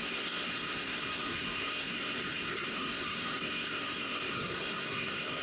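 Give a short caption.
Steady hiss of carbon dioxide gas flowing through a tube into a closed euthanasia chamber.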